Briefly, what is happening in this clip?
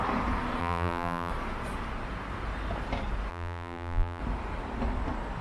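Road traffic.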